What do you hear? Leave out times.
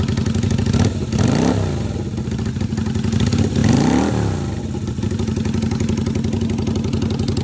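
Yamaha Virago XV250's V-twin running through a new aftermarket exhaust with slash-cut pipes.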